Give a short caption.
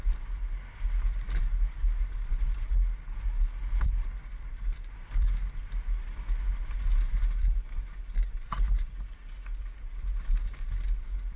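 Mountain bike running down a rough dirt forest trail: a low, uneven rumble from the tyres and wind on the microphone, broken by sharp knocks and rattles of the bike hitting roots and rocks.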